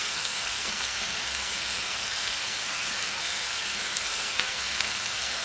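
Pork, squash and eggplant sizzling steadily in a wok: a continuous frying hiss with a few small pops.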